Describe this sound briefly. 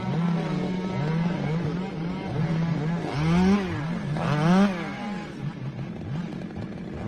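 Two-stroke chainsaw revved over and over: the engine climbs quickly to full speed, holds briefly and drops back, about a dozen times.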